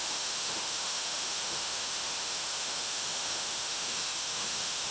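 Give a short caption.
Waterfall pouring down a rock face, a steady, unbroken rush of water.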